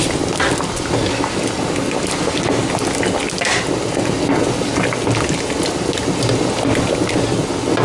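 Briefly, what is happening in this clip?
A pot of thick Jamaican red peas soup boiling, bubbling with scattered sharp pops.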